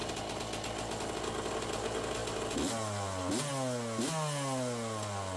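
Two-stroke dirt bike engine idling, then three quick throttle blips about half a second in from the middle, each rev dropping back toward idle.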